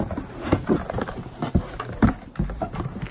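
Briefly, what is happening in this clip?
Cardboard moving box being opened and handled: packing tape slit with a knife, flaps pulled open, and cardboard scraping and rustling as items inside are shifted, with occasional thunks.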